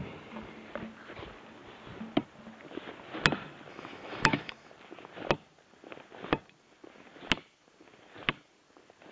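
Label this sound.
knife chopping wood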